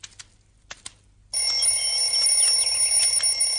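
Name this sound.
alarm clock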